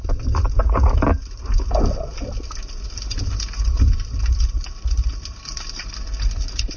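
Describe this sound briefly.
Underwater sound picked up by a camera in its waterproof housing: a constant low rumble of moving water with muffled bubbling and many irregular knocks and clicks as the diver moves and handles the speargun and catch.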